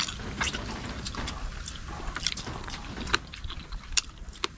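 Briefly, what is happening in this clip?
Eating with the hands close to the microphone: chewing and the handling of rice and shellfish on a banana leaf, with many scattered small clicks and ticks.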